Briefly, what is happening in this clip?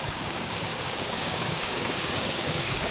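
Creek water running steadily over rock ledges and around boulders, a small waterfall cascade.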